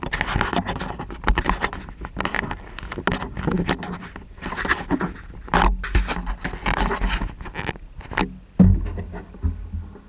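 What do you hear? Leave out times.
Close handling noise from an action camera being fitted and adjusted: scraping and rustling against the microphone.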